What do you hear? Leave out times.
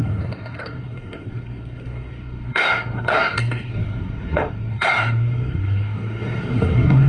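Four sharp metal-on-metal knocks, each with a brief ring, from a steel bar striking the gear shaft of a disassembled Suzuki Multicab manual transmission, over a low steady hum.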